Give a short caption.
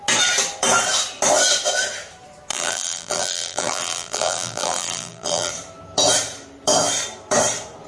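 A metal spoon knocking and scraping against a steel bowl as chopped vegetables are scooped in.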